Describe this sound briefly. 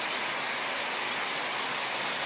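Heavy rain falling in a steady, even hiss, with a faint low city hum underneath.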